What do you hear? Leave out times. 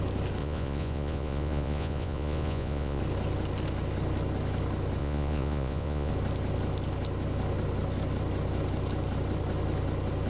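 Forklift engine idling steadily, with the crinkle of a plastic snack bag and small crackers rattling as they are poured and piled on concrete.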